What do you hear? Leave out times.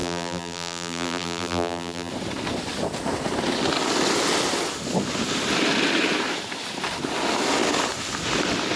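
Wind rushing over the microphone while riding a snowboard down slushy, grabby snow.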